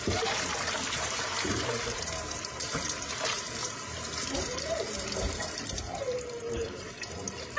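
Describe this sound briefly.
Kitchen faucet running a thin stream of water that splashes onto a plastic colander and into a stainless steel pot of water in the sink. A few short knocks sound over it.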